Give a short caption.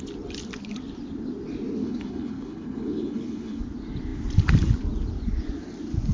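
Outdoor riverbank ambience.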